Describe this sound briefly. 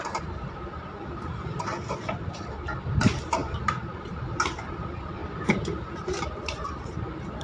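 Marinated mutton pieces being dropped by hand into an aluminium pressure cooker, with the metal bowl against the pot: irregular light clicks and knocks.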